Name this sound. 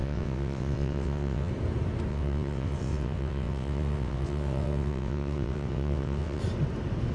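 car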